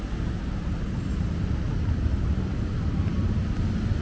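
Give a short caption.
City road traffic: a steady low rumble of cars and other vehicles running past.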